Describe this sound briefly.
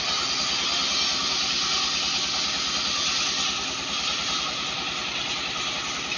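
Sawmill machinery running steadily: a fast, even low pulse under a constant hiss.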